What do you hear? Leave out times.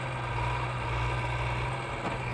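JCB 3DX backhoe loader's diesel engine running steadily and revving up several times under load as its hydraulic backhoe arm works the soil heap and the machine climbs onto it.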